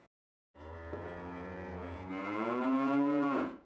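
A cow mooing: one long call of about three seconds that rises in pitch and grows louder toward its end, then stops.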